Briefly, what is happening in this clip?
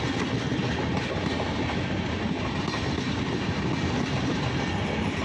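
Passenger coaches of the Banalata Express passenger train rolling past close by: a steady rush of wheel and rail noise with a clickety-clack over the rail joints.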